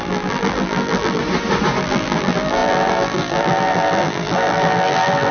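Steam locomotive whistle blown in three blasts about a second apart, starting about halfway, over the steady rumble of a passing train.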